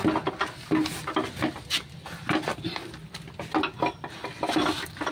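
Hand tools clinking and knocking against metal engine parts from underneath a vehicle: about a dozen sharp taps and clinks at uneven intervals.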